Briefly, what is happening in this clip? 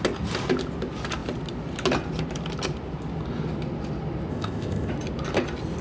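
Irregular clicks, knocks and light metallic clinks of a camera being handled and repositioned among the engine-bay parts.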